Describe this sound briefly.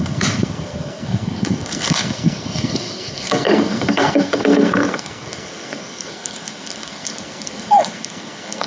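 Thin plastic water bottle crinkling and crackling as a young macaque bites and squeezes it.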